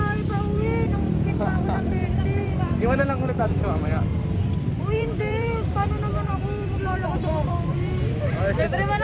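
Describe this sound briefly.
People talking in a lively conversation over the steady low rumble of street traffic with motorcycles.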